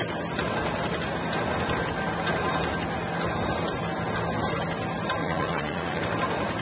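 Gear hobbing machine cutting the teeth of a large gear under a stream of cutting oil. The machine runs with a steady mechanical whirr and a constant low hum.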